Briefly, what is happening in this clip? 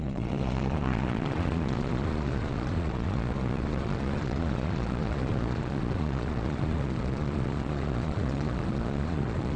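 Cessna 182R's 300 hp Continental IO-550-D engine and propeller at takeoff power, a loud steady drone through the takeoff roll and liftoff.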